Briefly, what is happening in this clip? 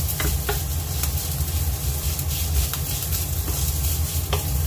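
Chopped hot dog pieces frying in oil in a frying pan, sizzling steadily while a wooden spatula stirs and scrapes them, with a few light knocks against the pan. A steady low hum runs underneath.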